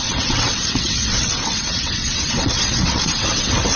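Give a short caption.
Tap water running steadily from a kitchen faucet onto salted napa cabbage in a plastic colander, with hands rubbing and turning the wet leaves to rinse the salt off.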